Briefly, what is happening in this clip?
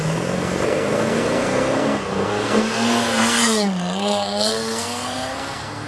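Modified cars driving off one after another, engines revving and accelerating.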